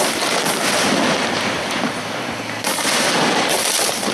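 Hand-fired fireworks going off at close range: several sharp bangs over a continuous loud rushing, crackling noise, with a tall column of sparks launched near the end.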